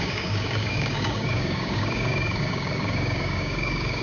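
Cordless drill driving a single-tooth TCT hole saw (Pro-Fit) through a timber batten: a loud, steady motor whine over the grind of the cutter in the wood.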